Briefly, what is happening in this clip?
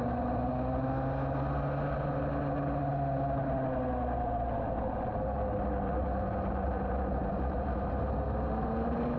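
Yamaha TD1B 250 cc two-stroke twin road racer at speed on track.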